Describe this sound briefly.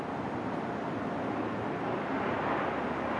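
Sikorsky UH-60M Black Hawk helicopter in flight, climbing out after takeoff: a steady rushing drone of its main rotor and twin turbine engines.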